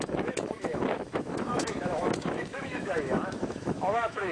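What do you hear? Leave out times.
Indistinct voices talking, with some wind on the microphone.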